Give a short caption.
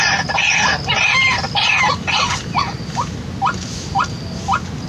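White-breasted waterhen calling.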